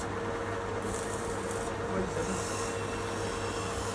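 Metal lathe running with a steady hum as its four-jaw chuck spins a stud. A few brief high scraping noises come from the threading die working on the turning stud.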